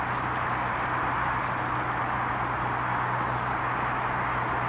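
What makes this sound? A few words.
background noise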